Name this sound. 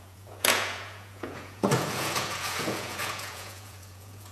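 paper slips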